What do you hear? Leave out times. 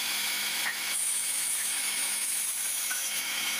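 Wood lathe running with a turning chisel cutting into a spinning wooden spindle: a steady scraping hiss of wood being shaved away, with small irregular ticks from the tool against the work.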